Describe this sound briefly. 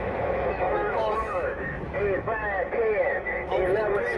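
Several stations talking over one another on a President Lincoln II+ radio tuned to 27.085 MHz (CB channel 11), heard through its speaker as a thin, garbled jumble of voices: a whole lot of traffic on the channel.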